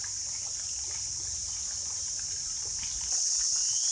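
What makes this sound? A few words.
cicada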